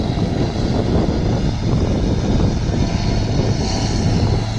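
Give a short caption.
Heavy tractor diesel engines, a Kirovets K-700A and a Caterpillar MT765 crawler, running hard under load while dragging a trailer sunk to its frame out of a bog.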